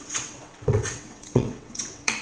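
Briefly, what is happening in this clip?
Two people gulping juice from plastic bottles: a string of short, sharp swallowing and glugging sounds.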